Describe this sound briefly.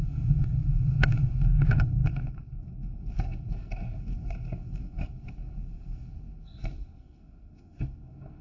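Footsteps and small knocks on a hard floor as a person walks away from a microphone.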